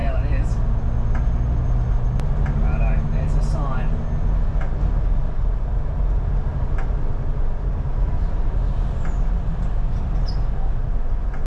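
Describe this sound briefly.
A large 61-seat bus driving at highway speed, heard from inside the cabin: a loud, steady low rumble of engine and road noise, with light rattles and squeaks from the bus body.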